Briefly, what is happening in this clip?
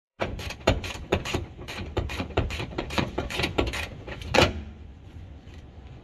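Ratchet spanner clicking as it is worked back and forth on the 17mm bolt holding the seat-belt reel.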